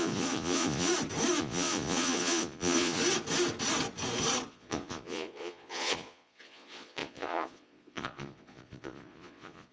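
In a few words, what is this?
sink water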